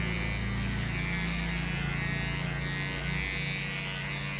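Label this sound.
hair clippers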